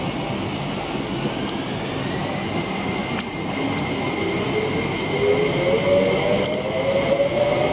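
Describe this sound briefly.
SP1900 electric multiple unit heard from inside the car as it pulls away and accelerates. The traction motors give a whine in several tones that rise in pitch, and this gives way to a louder, steady running rumble in the tunnel.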